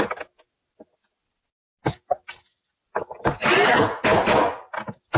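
Cordless driver running, driving a screw to fasten a metal bracket: a loud run of about a second and a half starting about three and a half seconds in, then a short burst near the end.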